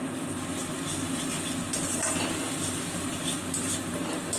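Metal spatula stirring and scraping mustard-paste masala around a wok, with a few sharp clicks of the spatula against the pan, over a soft steady sizzle of the paste frying in oil.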